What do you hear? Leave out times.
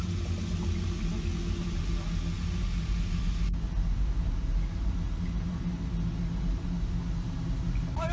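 Vehicle ferry's engine and drive running, a loud steady low rumble.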